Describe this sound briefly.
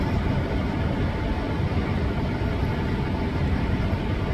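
Steady roar of a Boeing 737's jet engines at takeoff power, a rumbling noise with no distinct events.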